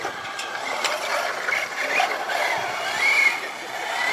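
Traxxas Slash RC truck whining as it drives, the pitch rising and falling with the throttle, with a few sharp clicks.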